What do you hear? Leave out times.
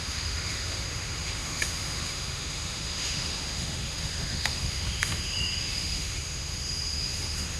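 Insects droning steadily at a high pitch over a constant low rumble, with a few faint clicks.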